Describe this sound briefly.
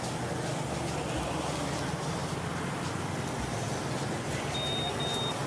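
A steady low motor rumble, like a vehicle engine running nearby.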